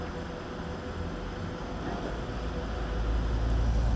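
Street traffic noise, then a city bus's engine rumble growing loud over the second half as the bus comes up close.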